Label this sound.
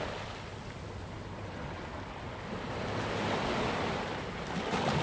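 ocean waves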